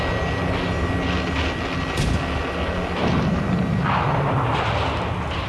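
Heavy artillery fire and shell explosions over a continuous rumble, with a sharp crack a little past one and a half seconds in and a heavier blast about three seconds in.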